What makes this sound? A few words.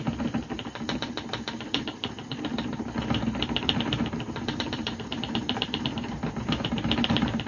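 spinning wheel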